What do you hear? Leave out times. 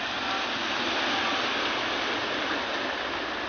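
A car driving through floodwater on a street, its tyres throwing up a wake with a steady rushing splash.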